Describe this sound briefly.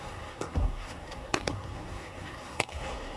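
Badminton rally.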